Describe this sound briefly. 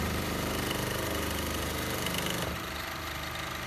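Dematron DM-1075 industrial programmable pattern sewing machine running, its needle stitching at speed over a steady motor hum.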